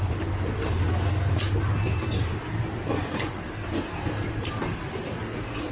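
A person eating with his hands, chewing with wet mouth sounds and several sharp lip smacks or clicks.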